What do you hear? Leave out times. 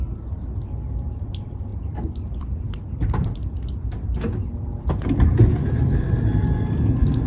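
Water dripping in scattered small clicks over a low steady background.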